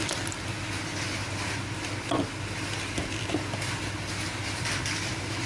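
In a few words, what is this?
pouring liquid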